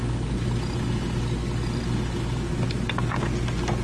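Steady low background hum with a few faint light clicks about three seconds in.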